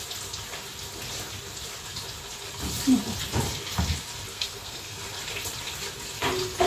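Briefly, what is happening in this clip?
Perkedel (potato fritters) frying in oil in a covered wok: a faint, steady sizzling hiss with scattered pops and light knocks.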